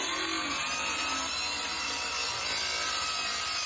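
Handheld jigsaw running steadily as its blade saws a long cut through a thin wood veneer sheet.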